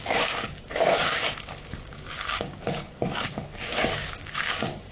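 Chunks of cod being mixed by hand into a thick gram-flour batter: faint, irregular wet squelches with light clicks, several a second.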